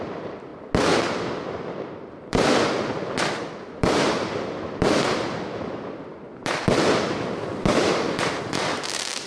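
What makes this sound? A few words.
fireworks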